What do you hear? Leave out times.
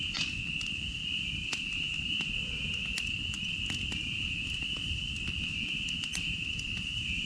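A steady, high-pitched chorus of calling frogs, typical of spring peepers at ice-out, holding one unbroken pitch over a low rumble. A few small sharp clicks and pops come through it.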